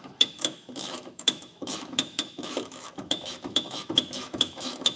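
Hand socket ratchet clicking steadily as a bolt is backed out by hand, about four to five clicks a second with a light metallic ring on each click.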